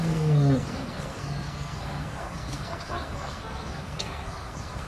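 A voice sounding once, falling in pitch, in the first second, then fainter, with small birds chirping high and intermittently in the background throughout.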